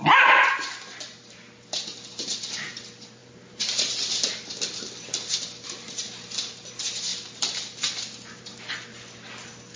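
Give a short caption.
Two small dogs play-wrestling.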